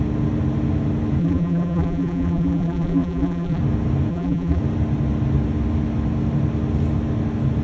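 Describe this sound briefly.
Steady hum of glass-studio machinery, with two held low tones under an even rushing noise.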